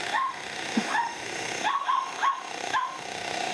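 Hamilton Beach electric knife running with a steady motor whine as it saws through a beef roast, while a dog barks over and over at it, about two or three barks a second.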